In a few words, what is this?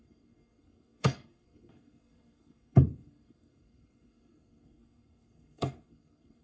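knock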